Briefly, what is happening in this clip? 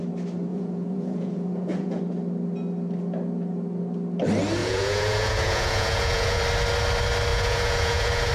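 A steady low hum.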